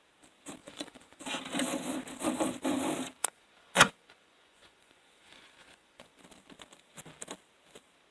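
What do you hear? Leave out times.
Scratching and rubbing noises against a very quiet background.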